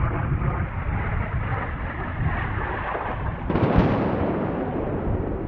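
A distant munition explosion on a bombing range: a sudden boom about three and a half seconds in, rolling away over the next second or two, above a steady low noise.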